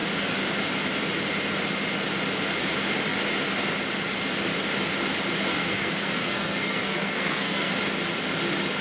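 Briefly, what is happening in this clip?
Steady cabin noise of a Boeing 777-200ER taxiing, with engines at idle and cabin air rushing. A low hum and faint high whine tones hold steady throughout.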